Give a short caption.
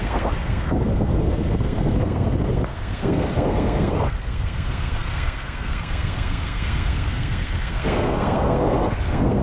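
Wind buffeting the microphone of a moving bicycle, a steady low rumble with swells of rushing noise several times.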